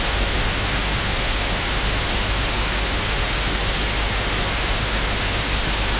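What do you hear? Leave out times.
Steady hiss like static, with a low hum beneath it and no other sound.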